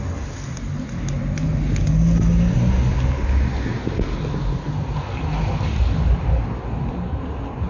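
Low rumble of a car passing on the street, swelling about one and a half seconds in and fading away, with a single sharp click midway. Faint crunching of a cat chewing dry kibble runs underneath.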